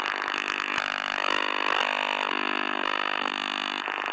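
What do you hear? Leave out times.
Over-the-horizon radar signal heard through a Tecsun PL-450 shortwave receiver's speaker while it is tuned around 10.9 MHz.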